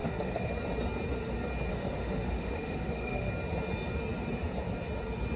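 Amtrak Pacific Surfliner passenger train's bilevel cars rolling past: a loud, steady rumble of wheels on rail, with a thin steady high tone running over it.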